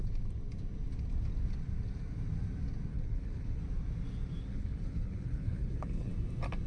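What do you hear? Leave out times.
Steady low road and engine rumble of a car at speed, heard from inside the cabin.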